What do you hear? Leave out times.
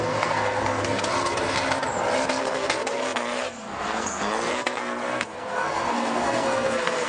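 Drift cars sliding through corners, engines revving up and down over and over with tyre squeal and skidding.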